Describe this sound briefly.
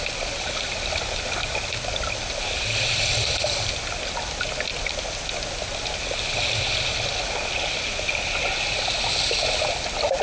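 Sea water heard underwater just below the surface: a steady, muffled wash of moving water.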